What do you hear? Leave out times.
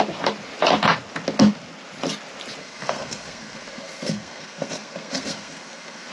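Sharp knocks and clicks of hook hardware and hands on a thin wooden caravan wall panel as towel hooks are fitted by hand.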